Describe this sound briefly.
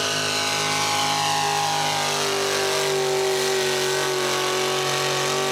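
Pro stock 4x4 pulling truck's engine, in a square-body Chevrolet pickup, running flat out at a steady high rpm as it drags a weight transfer sled down the track.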